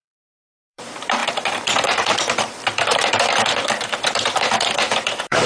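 Fast typing on a curved, split ergonomic computer keyboard: a quick, irregular run of key clicks. It starts about half a second in and cuts off abruptly near the end.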